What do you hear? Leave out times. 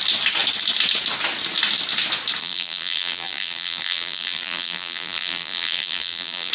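Water pouring from a spout into a tub already full of water, splashing steadily with a constant patter and crackle of droplets.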